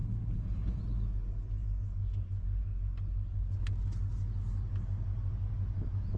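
Chevy Suburban driving slowly, a steady low engine and road rumble, with a few faint clicks around the middle.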